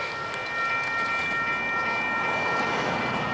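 Railroad grade-crossing warning bell ringing steadily, with a rushing noise that swells and fades about halfway through.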